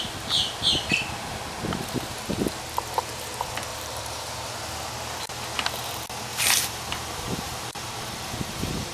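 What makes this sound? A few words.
bird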